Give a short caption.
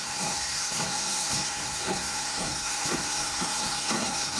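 GWR 4575-class 2-6-2 prairie tank locomotive 5542 pulling away under steam.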